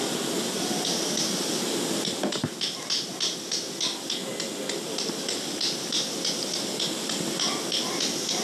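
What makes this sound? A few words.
clicks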